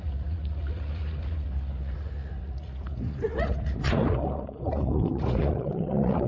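A steady low rumble, then irregular water splashing and sloshing from about three and a half seconds in, loudest about four seconds in.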